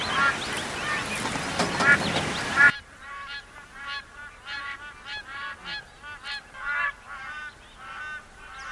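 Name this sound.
birds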